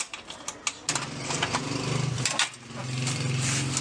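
An engine running steadily for about a second and a half, dropping away briefly, then running again, with sharp metallic clicks of a loosened bolt, nut and washer being handled.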